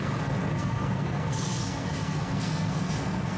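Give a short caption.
A steady low mechanical drone at an even level.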